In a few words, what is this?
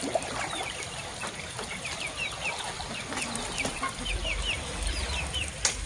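chicken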